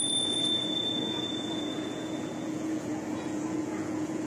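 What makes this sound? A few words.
chime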